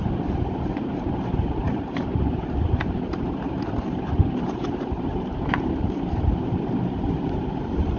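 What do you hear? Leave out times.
A sheet of paper being folded and creased by hand.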